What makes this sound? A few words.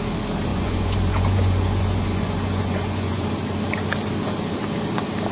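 dog licking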